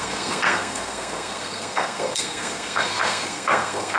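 Chalk writing on a blackboard: a run of short scratches and taps, faint and spaced out, coming closer together near the end.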